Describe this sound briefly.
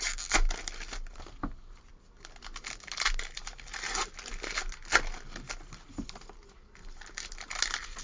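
Baseball card pack wrapper being torn open and crinkled, with the cards rustling and sliding as they are handled, in irregular crackles and rustles.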